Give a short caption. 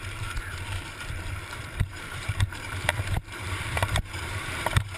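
Street luge wheels rolling fast on an asphalt road, with wind rushing over the microphone.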